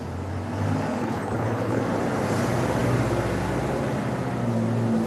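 A motor vehicle's engine running close by, a low rumble that swells about half a second in and eases off near the end.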